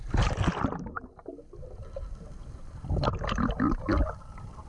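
Water splashing as the camera plunges under the river surface about half a second in, then muffled underwater gurgling and bubbling past the second half.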